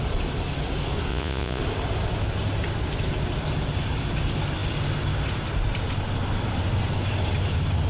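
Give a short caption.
Steady rain falling, a continuous hiss with scattered drops and dribbles, over a low rumble that swells at times.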